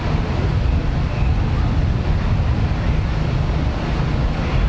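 Steady low rumble of idling vehicle engines with wind buffeting the microphone.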